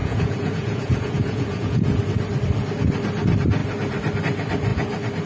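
A colored pencil scratching back and forth on paper as an area is shaded in, with a few louder soft knocks of the strokes about one and a half to three and a half seconds in.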